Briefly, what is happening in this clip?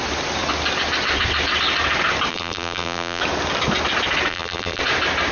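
Grey heron chicks begging at the nest while a parent feeds them.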